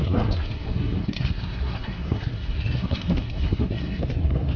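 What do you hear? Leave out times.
Wind buffeting the camera microphone as a mountain bike rolls fast down a dirt trail covered in dry leaves, with tyre noise on the dirt and leaves and the bike clattering over bumps in many short knocks.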